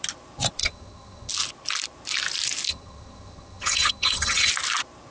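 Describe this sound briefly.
Close-miked handling sounds of lipstick repair: small sharp ticks and taps of metal tweezers and glassware, a small glass dish and beaker, between several short stretches of rubbing.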